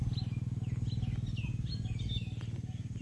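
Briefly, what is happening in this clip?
A steady low hum runs throughout, with a few light clicks.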